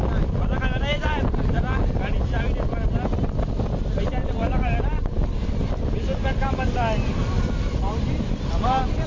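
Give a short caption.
Wind buffeting the microphone in a loud, uneven low rumble.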